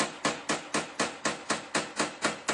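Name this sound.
hammer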